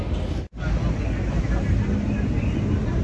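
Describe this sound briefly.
City street traffic noise with indistinct voices and a car horn honking, broken by three abrupt cuts.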